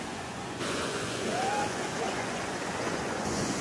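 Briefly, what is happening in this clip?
Shallow surf washing in and out around waders and their nets, a steady rush of water.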